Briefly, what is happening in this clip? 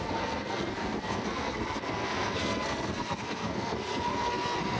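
Rental kart engine running at racing speed, its pitch rising and falling as the kart speeds up along the straight and slows for corners, with a steady rush of wind over the onboard microphone.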